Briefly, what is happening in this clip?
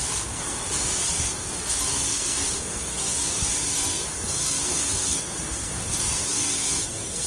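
Small gas forge burner running with a steady low roar and hum.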